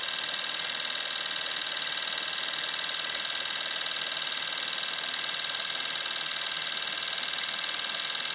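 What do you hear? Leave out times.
A set of four Nismo 555cc fuel injectors firing together on a flow-test bench, spraying into graduated cylinders. It makes a steady, high-pitched hiss that does not change.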